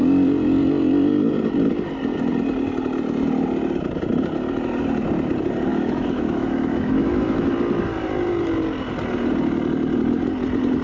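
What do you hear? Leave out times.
Dirt bike engine revving up and down repeatedly while riding.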